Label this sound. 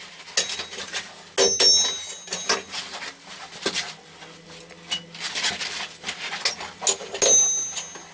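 forge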